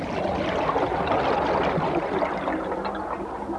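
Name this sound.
scuba regulator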